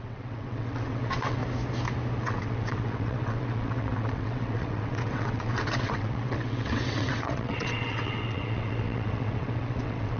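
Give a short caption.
A steady low hum with scattered clicks and taps as a coil of cannon fuse is handled on a wooden bench.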